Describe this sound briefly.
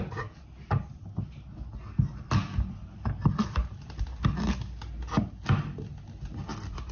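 Meat cleaver chopping carrots on a cutting board: a run of irregular knocks as the blade strikes through the carrot onto the board.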